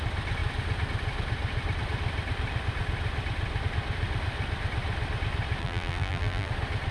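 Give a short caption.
Motorcycle engine idling with a steady low pulse while stopped in traffic.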